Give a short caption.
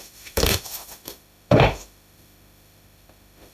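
Tarot cards being handled.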